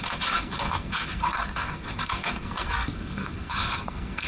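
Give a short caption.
Scissors cutting through corrugated cardboard: short snips coming in irregular bunches of several at a time.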